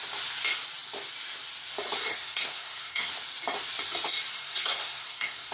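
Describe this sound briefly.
Chopped vegetables frying in oil with a steady sizzle in a metal pot, while a metal ladle stirs them, scraping and clinking against the pot at irregular moments. The vegetables are being sautéed in oil alone, with no water added.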